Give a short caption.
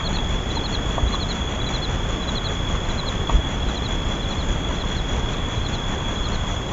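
Night insects calling.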